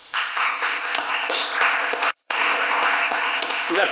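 Audience applauding: the clapping starts suddenly just after the start and carries on steadily, with a moment of complete silence a little past halfway where the recording drops out.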